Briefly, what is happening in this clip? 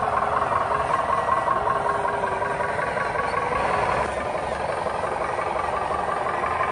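Miniature RC dump truck running, its drive making a steady whine that wavers in pitch with the throttle.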